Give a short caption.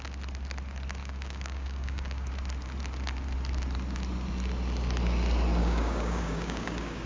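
Outdoor ambience: a low rumble and crackle of wind on the microphone.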